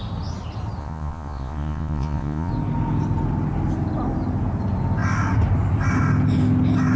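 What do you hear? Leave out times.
A crow cawing.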